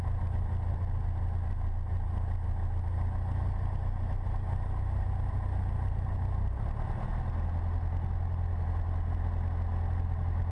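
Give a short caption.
Light aircraft's engine and propeller running at taxi power, heard from inside the cockpit.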